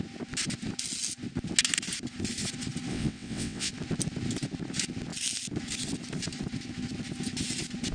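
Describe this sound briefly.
MIG welder running welds along the corners of a stacked steel billet.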